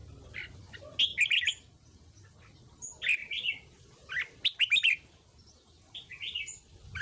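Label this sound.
bulbul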